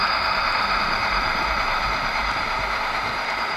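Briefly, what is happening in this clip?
A train of diesel locomotives rolling past with their engines running. It is a steady, dense rumble with a thin high whine over it, easing off gradually as the locomotives move on.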